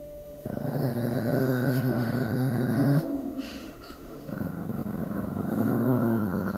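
Small brown dog growling low in two long growls: the first starts about half a second in and lasts about two and a half seconds, the second starts about a second later and carries on past the end.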